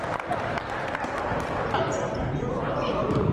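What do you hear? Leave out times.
Live sound of a basketball game in a gym: the ball bouncing on the hardwood floor, short sharp knocks in a large echoing hall, mixed with unclear shouting from players and spectators.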